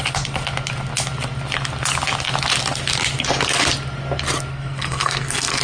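Thin clear plastic zip-top bags of wax melts crinkling and crackling as they are picked up and handled, in scattered short bursts.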